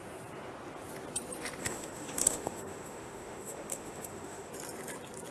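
Near-quiet room with a few faint soft clicks and crackles, the sharpest about two and a half seconds in, as a person shifts and turns over on a bed.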